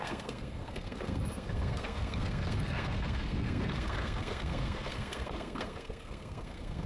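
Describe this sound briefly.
Mountain bike riding a dirt trail: wind rushing over the microphone, tyres rolling on dirt and the bike rattling over bumps.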